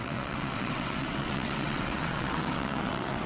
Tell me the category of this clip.
Soundscapes > Urban